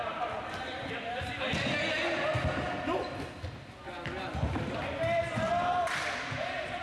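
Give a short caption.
Balls bouncing and thudding on a sports-hall floor at irregular intervals, mixed with players' voices, all echoing in a large gymnasium.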